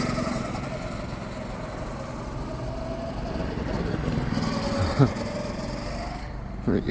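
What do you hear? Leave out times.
Go-kart engines running around a track, their pitch wavering up and down as the karts lap.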